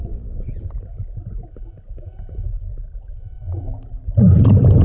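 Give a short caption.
Scuba diver breathing through a regulator underwater.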